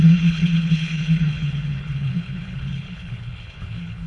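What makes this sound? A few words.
wind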